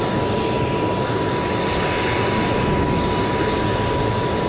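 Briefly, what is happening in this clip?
Bombardier Challenger business jet's turbine running steadily at idle: a broad rush with a single high whine held on one pitch.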